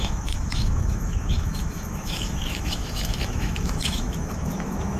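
Fishing pliers clicking a few times as they work a hook: two light clicks about half a second in and a sharper one about four seconds in, over a steady high insect drone.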